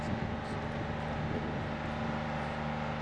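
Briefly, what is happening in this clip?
A large engine running steadily at constant speed, with voices of people around it.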